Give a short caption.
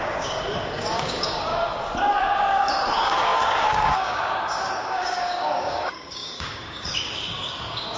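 Live game sound of a basketball game in a large hall: a ball dribbled on the hardwood court and voices of players and coaches calling out, cut abruptly several times as one play gives way to the next.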